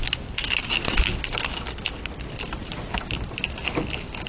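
A bunch of metal keys jangling and clicking against a round doorknob lock as a key is worked into it, with a sharper knock about a second in.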